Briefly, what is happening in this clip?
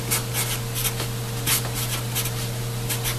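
Sharpie felt-tip marker writing on paper: a run of short, irregular pen strokes as an equation is written out, over a steady low hum.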